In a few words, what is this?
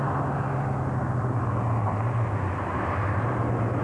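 car engine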